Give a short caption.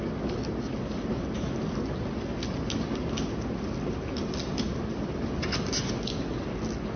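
Knife slicing along the back of a whole sea mullet on a bamboo cutting board: faint, scattered snicks and crackles as the blade cuts through skin and scales, over a steady low room hum.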